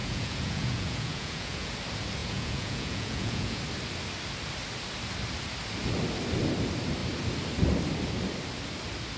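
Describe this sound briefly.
Steady rain falling during a thunderstorm.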